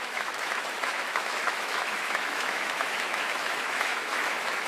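Audience applauding steadily in a large hall: many hands clapping at once.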